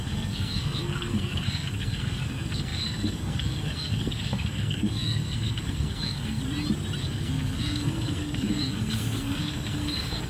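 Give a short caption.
Outdoor ambience: a steady low rushing noise.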